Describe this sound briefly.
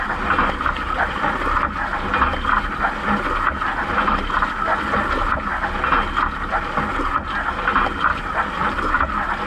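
Siemens dishwasher spraying water over the dishes and racks, heard from inside the wash chamber: a steady rushing splash with a low rumble underneath.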